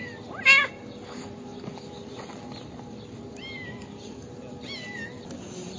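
Cats meowing as they are being fed: four short meows, the loudest about half a second in.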